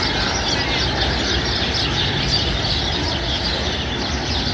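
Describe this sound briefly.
Outdoor ambience of many small birds chirping and twittering continuously over a steady low rumble.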